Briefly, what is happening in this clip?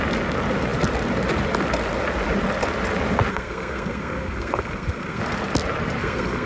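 Bicycle rolling along a concrete street.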